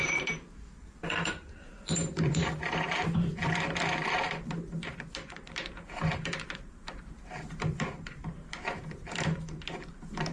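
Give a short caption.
Harrison metal lathe running with a steady whine.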